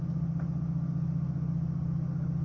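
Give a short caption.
DR3000 diesel multiple unit's engine running with a steady low drone, heard from inside the carriage as the train rolls slowly past the platform.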